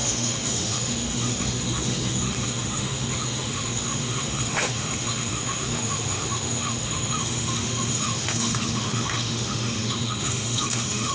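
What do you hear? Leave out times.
Dusk chorus of frogs and insects: a steady high-pitched insect drone over rows of rapid, repeated calls.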